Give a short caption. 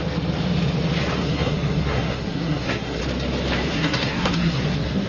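Off-road recovery rig crawling slowly over sandstone ledges, picked up by a camera under the vehicle: a low, steady engine drone with scattered knocks and creaks from the suspension and tires working over rock.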